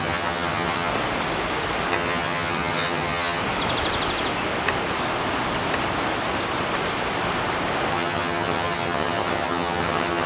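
Steady outdoor ambient hiss, even and without pitch, with a short rapid trill about three seconds in and a sharp click near the end.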